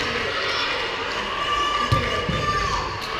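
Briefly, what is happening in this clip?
Volleyball game in a gym: dull thuds of the ball being bounced and struck on the hardwood court, under players calling out and spectators cheering.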